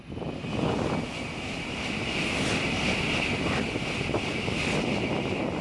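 Tokaido Shinkansen bullet train passing at high speed close by: a loud rushing roar that swells about a second in, with a steady high whine running through it.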